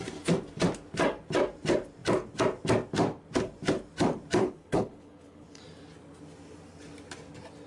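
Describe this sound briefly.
Router in a router table running with a steady high whine while a board is fed along the fence to cut the groove for a box bottom.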